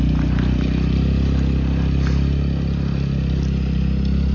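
Motor scooter engine running at a steady low hum, with a few light knocks over it.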